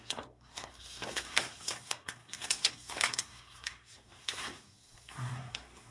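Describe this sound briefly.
Clear plastic wrap crinkling and crackling as it is peeled off a new keyboard case and handled, a quick irregular run of sharp crackles.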